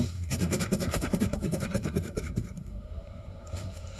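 Felt-tip marker scratching back and forth in quick strokes on a textured fabric tote bag, with a short thump just after the start; the strokes thin out about three seconds in.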